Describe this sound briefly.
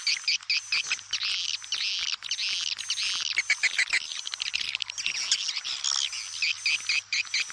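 Swiftlet calling sound.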